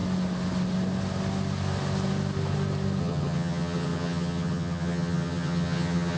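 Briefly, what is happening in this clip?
A small boat's outboard motor running steadily while underway, with a low, even hum.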